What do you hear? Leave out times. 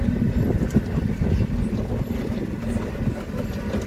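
A tourist road train's engine running steadily under way.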